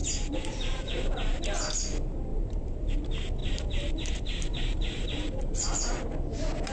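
Small bird chirping in quick runs of short repeated notes, about four or five a second, with a few higher calls in between, over a steady low background noise.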